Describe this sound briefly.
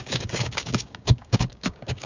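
Slime being squeezed and pressed by hand.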